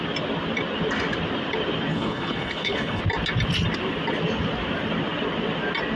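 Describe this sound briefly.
Scattered sharp metal clicks and ticks.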